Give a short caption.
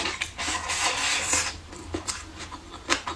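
Close-miked eating: wet chewing and lip smacking on blistered green peppers, rice and braised pork ribs, with many short clicks of wooden chopsticks against a ceramic bowl.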